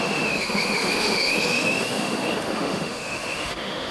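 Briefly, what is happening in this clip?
ARRMA Kraton 6S BLX RC truck's brushless electric motor whining as it revs and accelerates, with its tyres tearing through loose dirt.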